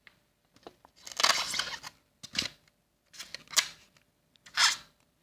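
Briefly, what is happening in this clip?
Packaging of a boxed airsoft pistol being handled: cardboard box and styrofoam insert rubbing and scraping, with paper rustling. It comes as a series of short noisy bursts separated by pauses, with a few sharp clicks.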